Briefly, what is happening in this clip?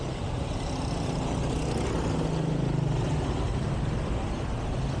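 Road traffic.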